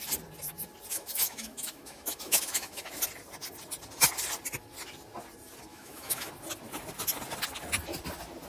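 Plastic snack wrapper crinkling and rustling as hands struggle to tear it open, with many sharp crackles.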